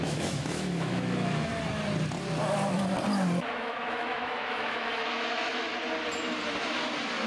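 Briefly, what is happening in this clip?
Racing-car engines at full throttle, climbing and falling in pitch again and again through quick gear changes.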